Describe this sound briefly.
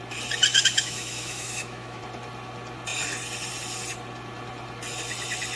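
Drill press running with a steady low hum while a small, dense purpleheart block is pressed in short passes against its spinning fine-grit sanding disc.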